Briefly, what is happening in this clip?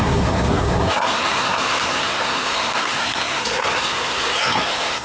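Outdoor ambience.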